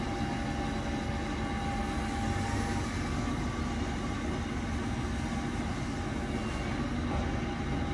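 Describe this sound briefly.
Heavy debris grapple truck's engine running steadily, a continuous loud drone with several held tones.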